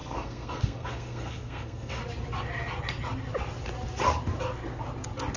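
A dog panting, with a few faint clicks over a steady low hum.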